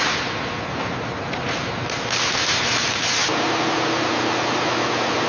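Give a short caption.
Clear plastic film crinkling and rustling as gloved hands smooth it over a carbon-fibre part, with irregular crackles.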